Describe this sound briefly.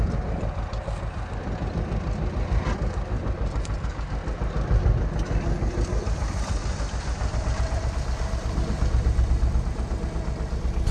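Vladimirets T-25 tractor's two-cylinder air-cooled diesel running under load with an even, fast low pulse while pulling a seed drill, with a few faint knocks from the drill.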